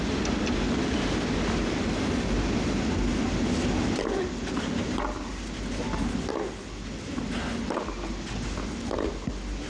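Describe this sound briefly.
A tennis rally on clay.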